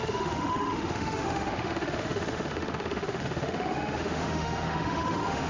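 Black Hawk-type helicopter flying low past, its rotor chop and turbine whine steady. Over it, a higher tone rises and falls slowly twice.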